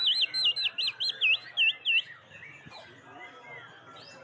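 Oriental magpie-robin (kacer) singing: a quick run of about eight loud, clear whistled notes swooping up and down, followed by softer twittering.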